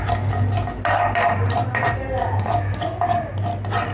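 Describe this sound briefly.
Mustard seeds popping and spluttering in hot oil in a non-stick frying pan.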